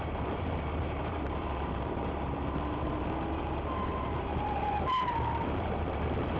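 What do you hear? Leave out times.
Honda Cub's single-cylinder four-stroke engine running steadily under way, with wind rushing over the microphone.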